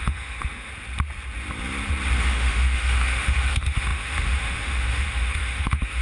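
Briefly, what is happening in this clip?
BMW F800GS parallel-twin engine running and revving as the motorcycle rides a rough, rocky dirt track, under a heavy low rumble of wind on the microphone.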